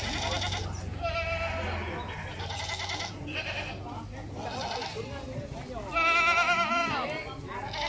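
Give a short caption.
Goats bleating several times in a row, each bleat with a quavering, wavering pitch.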